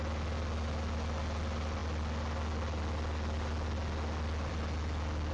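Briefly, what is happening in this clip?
Cessna 172's piston engine and propeller droning steadily at cruise, heard loud inside the cabin.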